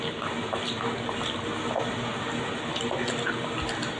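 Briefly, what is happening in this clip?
Scattered faint clicks and crackles of garlic peanuts being picked by hand from a plastic tub and chewed, over a low steady hum.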